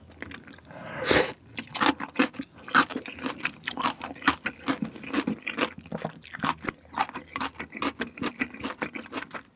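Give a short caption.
Close-miked chewing and crunching of food, wet mouth sounds mixed with crisp crunches.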